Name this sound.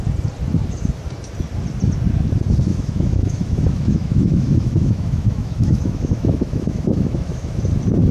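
wind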